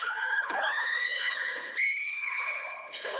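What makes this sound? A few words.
human scream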